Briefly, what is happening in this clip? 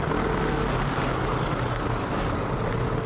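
KTM motorcycle engine running steadily under way, with wind noise over the camera.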